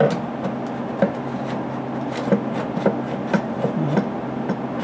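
Clicks and small knocks of a part being worked by hand on a Briggs & Stratton engine, an assembly whose screws are out but which is still stuck on by its gasket. A sharp knock comes about a quarter second in, another about a second in, and lighter clicks follow.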